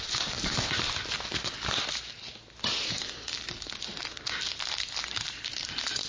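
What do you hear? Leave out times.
Crinkling and rustling of a padded mailer envelope, a paper wrapping and a plastic card top loader being handled and unwrapped.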